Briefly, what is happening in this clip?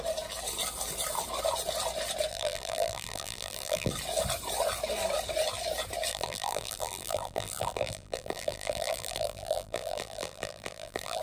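A spoon stirring and scraping in a plastic mixing bowl, with rapid, irregular clicks of the spoon against its sides, as baking powder is mixed into a homemade slime mixture.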